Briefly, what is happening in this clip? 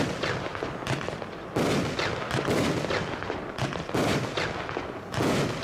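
Consumer firework battery (Weco Heavy Metal Reloaded, 30 mm calibre) firing shot after shot.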